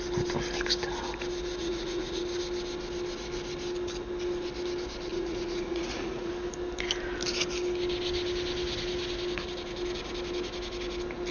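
Fine sandpaper rubbed by hand over the wooden body of an Albert-system clarinet around the thumb-rest, smoothing the spot: a soft, steady scratchy hiss with uneven strokes.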